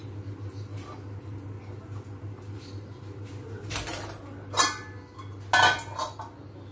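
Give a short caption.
Metal tongs and a pan lid clinking against a small frying pan on a gas stove.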